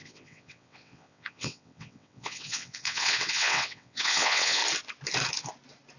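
Trading cards being handled: a few light clicks, then dry rustling and sliding of cards against one another in three bursts, the longest about a second.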